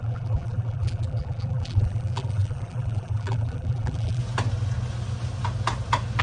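Food frying in oil in a pan: scattered crackles and pops, several close together near the end, over a steady low hum.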